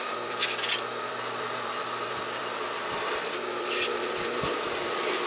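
Benchtop drill press running steadily while its twist bit cuts through the wall of a round metal tube, the bit scraping and chattering in the metal.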